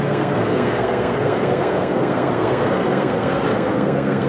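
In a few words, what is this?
jet engine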